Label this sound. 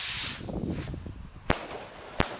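firework rocket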